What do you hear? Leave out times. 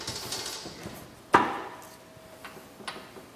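A 1/4-inch keyway broach being pressed through the bore of a metal shaft-coupling hub on an arbor press.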